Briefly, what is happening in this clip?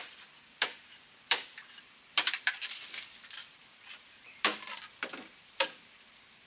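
Machete striking and trimming a green bamboo pole: a long run of sharp, irregular knocks and clacks, some close together, with quieter stretches between.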